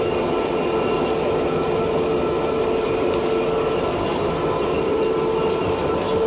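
Chairlift drive motor running at steady speed: a constant whine of several held tones, with a fast, even ticking of about four a second over it.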